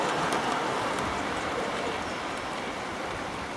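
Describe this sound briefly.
O gauge model diesel locomotive and a rake of HEA coal hopper wagons running past on the track: the rumble of wheels on rail.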